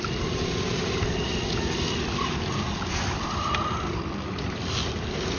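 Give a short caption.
Axial SCX10 III 1/10-scale RC crawler's brushless motor and geared drivetrain whining.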